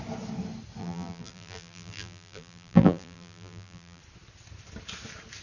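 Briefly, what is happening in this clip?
A liquid glue bottle's nozzle scratching and tapping faintly along paper as a line of glue is laid on an envelope, with light paper rustling.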